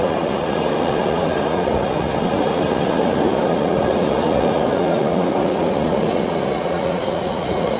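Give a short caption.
Empty intermodal container flat wagons of a freight train rolling past: a steady rumble of wheels on rail.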